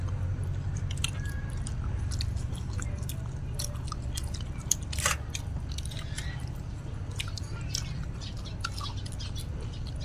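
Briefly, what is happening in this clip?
Several people eating close to the microphone: chewing, biting and crunching vegetables and grilled chicken.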